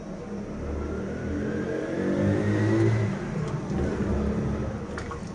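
A motor vehicle's engine going by, its pitch rising as it accelerates, loudest about two and a half seconds in and then fading. A few light clicks of a wooden spatula against a clay pot near the end.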